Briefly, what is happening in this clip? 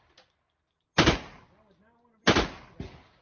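AR-style carbine fired in single semi-automatic shots.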